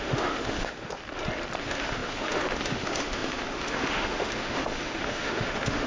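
Mountain bike rolling over a rocky dirt trail: tyres crunching over loose stones, with frequent knocks and rattles from the bike on bumps and a sharper knock about half a second in.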